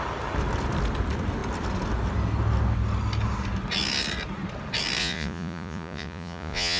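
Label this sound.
bicycle riding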